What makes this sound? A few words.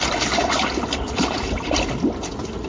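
fish splashing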